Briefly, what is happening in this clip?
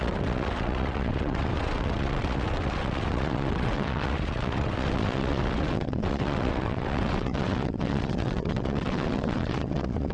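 Wind rushing over the microphone of an action camera on a moving Honda motorcycle, with engine and road noise beneath, a loud, even rush.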